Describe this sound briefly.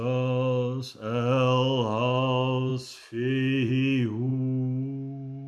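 A man chanting the rune names Isa, Elhaz and Fehu as one low drone held on a single pitch.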